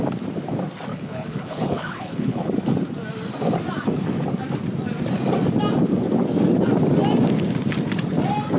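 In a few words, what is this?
wind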